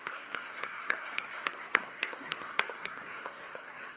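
Audience applauding, the claps thinning out and growing quieter near the end.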